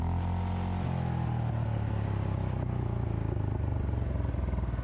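A Cub Cadet 122 mud-mower garden tractor's engine running. Its revs fall during the first second, then it runs on steadily, settling into an even, pulsing idle near the end.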